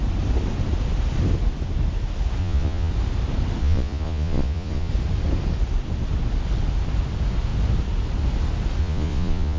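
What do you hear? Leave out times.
Water pouring over a dam spillway and churning in the pool below: a steady, loud rushing, with wind buffeting the microphone.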